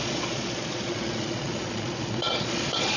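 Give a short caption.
Water spinach and anchovies stir-frying in a pan: steady sizzling, with the spatula scraping and clacking against the pan.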